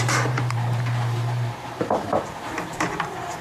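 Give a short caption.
Light metallic clicks and clinks of multimeter test probes and a small fuse being handled against a microwave oven's sheet-metal chassis.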